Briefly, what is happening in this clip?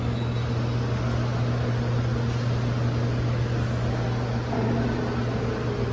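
Steady low mechanical hum over an even background hiss, constant throughout with no breaks.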